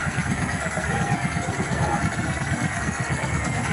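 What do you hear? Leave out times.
Diesel engine of a UD Trucks Quester heavy truck idling steadily, a fast even low pulsing.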